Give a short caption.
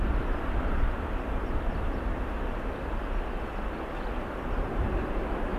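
Twin turbofan engines of a Boeing 787 at takeoff thrust during climb-out: a steady rushing rumble with a deep low end, slowly fading as the jet climbs away.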